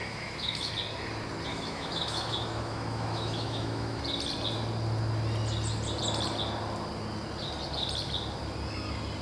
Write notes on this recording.
Bird sounds, Traffic Sound, Zoom H2n MS+XY